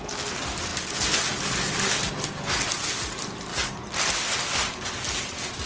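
Thin plastic bag crinkling and rustling as a tripod is pulled out of it, in uneven surges, with light knocks of the tripod being handled.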